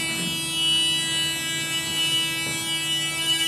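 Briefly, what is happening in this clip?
Otis hydraulic elevator's nudge-mode buzzer sounding one steady tone, the warning that the doors have been held open too long and will now force themselves closed.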